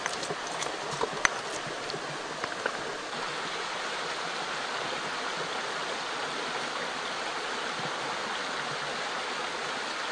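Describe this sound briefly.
Shallow rocky stream flowing steadily.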